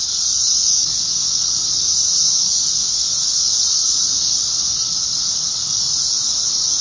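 Chorus of many 17-year periodical cicadas singing together: a steady, high-pitched drone that holds without rising or falling.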